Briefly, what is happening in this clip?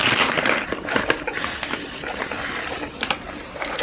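Plastic bag crinkling and rustling in irregular bursts with sharp clicks as a whole rotisserie chicken is handled and torn apart on it, with the wet tearing of the meat.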